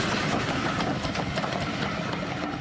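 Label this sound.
steam train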